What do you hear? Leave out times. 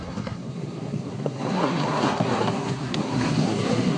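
Toyota Land Cruiser driving on a loose dirt and gravel track.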